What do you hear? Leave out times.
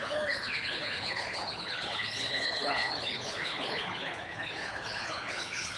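White-rumped shama singing a dense, varied run of whistles, quick glides and chattering phrases without a break, with people's voices in the background.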